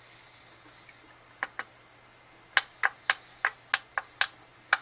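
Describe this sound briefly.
Sharp clicks from the buttons of a repaired solar tracker controller being pressed and its output relays switching. A few scattered clicks, some in close pairs.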